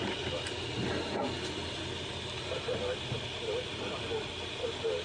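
Dapol class 73 model locomotive's small electric motor and gear drive running steadily on a rolling road, a faint even whir. It is drawing about 0.2 A, a lot for the drivetrain, which the owner suspects is down to a weak motor.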